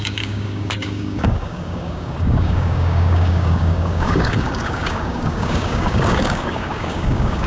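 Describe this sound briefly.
Fishing gear and a plastic kayak being handled against concrete, with scattered knocks and clicks and irregular rustling rushes.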